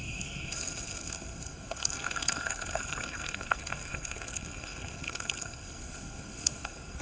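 Liquid poured from a stainless-steel vacuum flask into a metal cup, a steady trickle lasting a few seconds. Near the end comes a single sharp clink that rings briefly, the loudest sound.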